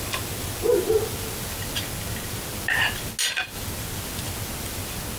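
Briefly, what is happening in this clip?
Metal spoon clinking and scraping against ceramic plates as rice is served: scattered sharp clinks.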